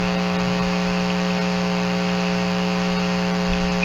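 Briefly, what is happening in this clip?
Steady electrical mains-type hum from the critter camera's recording circuit.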